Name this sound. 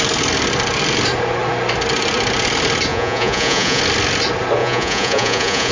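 sewing machine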